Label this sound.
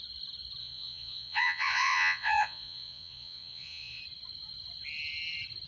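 rooster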